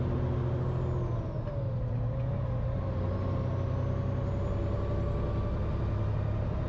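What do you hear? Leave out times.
Peterbilt semi truck's diesel engine heard from inside the cab, pulling steadily at low revs under load. It is in the wrong gear and gaining little speed, lugging rather than accelerating.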